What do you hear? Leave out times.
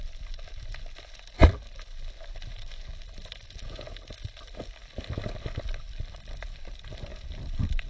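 Underwater sound picked up by the diver's camera.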